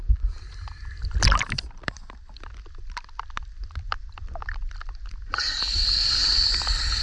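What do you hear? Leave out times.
Water splashing and gurgling around a diver in scuba gear, with scattered knocks.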